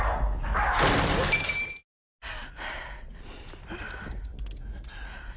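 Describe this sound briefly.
Film soundtrack.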